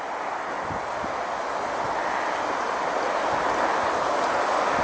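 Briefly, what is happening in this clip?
Crickets in the meadow grass chirring in a continuous high-pitched rapid trill, over a steady distant hum.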